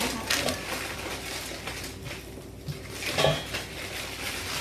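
Rustling and crinkling of a fabric Halloween treat bag and the candy wrappers inside as it is rummaged through, with scattered light clicks and taps and one brief louder noise about three and a half seconds in.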